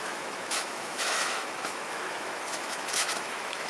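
A few faint footsteps crunching on old, granular snow, over a steady low hiss.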